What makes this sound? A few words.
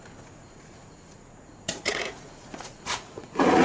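leaves rustling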